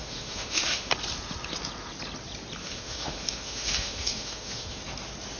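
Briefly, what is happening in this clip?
Water buffalo grazing: faint, irregular crisp crunches and rustles of grass being torn and chewed among dry stubble.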